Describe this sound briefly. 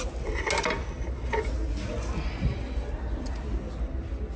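IKEA HEMLAGAD non-stick frying pans knocking against each other and their metal display hooks as one is handled and pulled off the rack.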